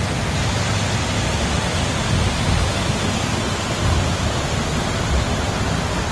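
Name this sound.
waterfall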